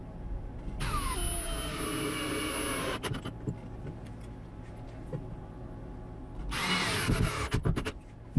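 Einhell cordless drill-driver driving screws into chipboard in two runs, a longer one of about two seconds with its pitch falling at the start and a shorter one near the end, followed by a few sharp clicks.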